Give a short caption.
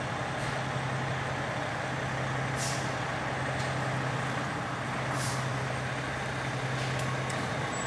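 Fire engines' diesel engines idling steadily, with several short sharp sounds over the top.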